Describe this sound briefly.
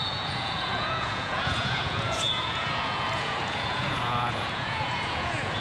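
Din of a big hall full of indoor volleyball games: volleyballs thumping as they are struck and bounce on the courts, over a steady mix of players' and spectators' voices, with brief high-pitched tones now and then.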